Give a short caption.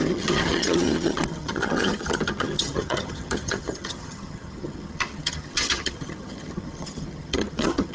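Hands working inside a 1999–2005 Toyota Yaris door shell to remove the power door lock: irregular clicks, knocks and scrapes of the metal linkage rods, plastic clips and sheet-metal door panel being handled.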